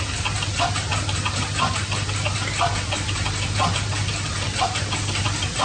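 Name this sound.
ticking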